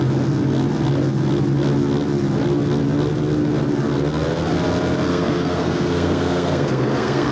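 Four speedway bikes' 500 cc single-cylinder methanol engines revving together at the start gate, with a pulsing beat in the early part. About halfway through the pitch climbs as the bikes launch off the start and race away.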